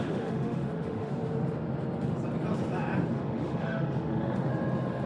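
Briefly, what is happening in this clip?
Inside a Volvo B7TL double-decker bus on the move: a steady drivetrain whine that drifts slowly down in pitch, over road noise and rattling of the body and fittings.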